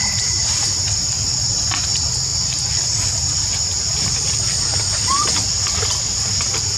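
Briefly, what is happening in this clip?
Steady high-pitched insect chorus with a low rumble beneath it, and a few faint short chirps and squeaks now and then.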